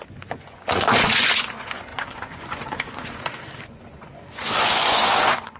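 A car tyre crushing a pair of plastic yogurt cups, with a loud crackling burst about half a second in as the cups split, then scattered small crackles. A second loud, even noise about a second long comes near the end.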